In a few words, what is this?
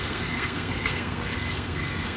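reversing beeper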